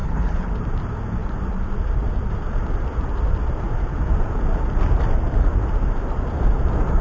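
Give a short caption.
Wind buffeting the microphone of an action camera mounted on a moving bicycle: a steady low rumble that rises and falls unevenly in loudness.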